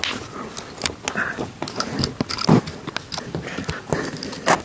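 Screwdriver prying at the plastic case of a laptop AC power adapter: irregular clicks, scrapes and small cracks of plastic, with sharper snaps about a quarter second in, near the middle and near the end.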